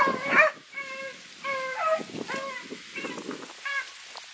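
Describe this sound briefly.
Rabbit dogs baying on the trail of a rabbit, many short pitched cries overlapping in the brush.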